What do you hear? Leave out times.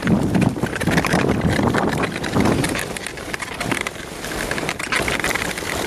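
Mountainboard riding downhill over grass and dry leaves, its air-filled wheels rumbling and crackling through the ground cover.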